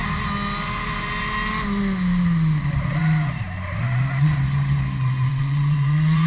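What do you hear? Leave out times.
Two-stroke racing kart engine at high revs, heard from on board the kart.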